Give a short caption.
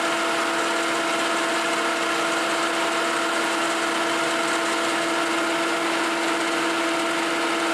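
1956 Herbert No. 4 capstan lathe running steadily, a constant hum with a steady whine from its drive, while a Coventry die head cuts an M20 thread on 20 mm bar.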